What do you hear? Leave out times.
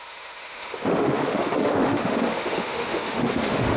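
Steady rain hiss.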